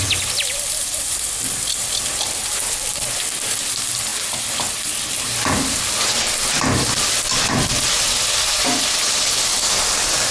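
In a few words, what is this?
frying food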